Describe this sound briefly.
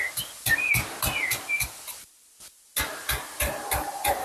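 Stiff-bristled churn brush beating fresh lime mortar into brick joints.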